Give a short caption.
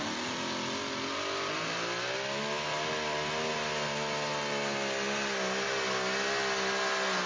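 Supercharged pulling truck's engine at full throttle, hauling a weight-transfer sled down the track.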